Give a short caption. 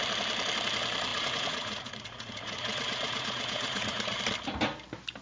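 Sewing machine running at speed, stitching a seam through muslin.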